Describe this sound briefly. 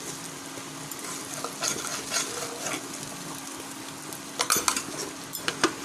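Spice paste (masala) frying and sizzling in oil in a pressure cooker pot, while a metal spoon stirs and scrapes it, with frequent clinks and knocks against the pot. A faint steady hum runs underneath.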